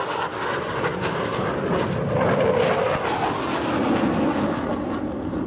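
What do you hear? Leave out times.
F-16 fighter's jet engine noise during a display flight: loud and continuous, swelling and fading as the jet manoeuvres.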